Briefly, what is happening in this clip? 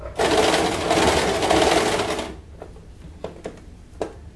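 Electric domestic sewing machine stitching through fabric in two runs.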